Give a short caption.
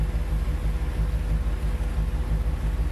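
A Ford 390 cubic-inch V8 with headers and glasspack mufflers idling with a steady, deep low rumble. A faint steady higher tone runs underneath it while the power convertible top cycles.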